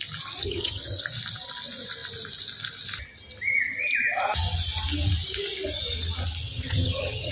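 Hot oil sizzling and crackling as fish fries in a small clay pot, with sharp pops now and then. The sizzle drops away briefly about halfway, then returns over a low hum, with the loudest pops near the end.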